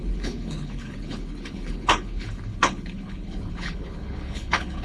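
Footsteps on a concrete market floor, short sharp slaps about one a second, three of them louder, over a low steady background hum.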